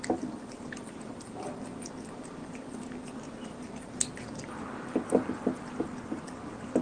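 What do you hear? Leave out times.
A cat chewing and licking raw pork slices.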